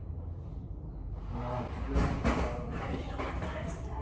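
Indistinct, muffled voices talking, starting about a second in and loudest around the middle, over a low steady rumble.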